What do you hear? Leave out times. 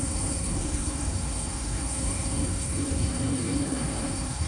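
Steady machine hum with several constant tones and a high-pitched whine.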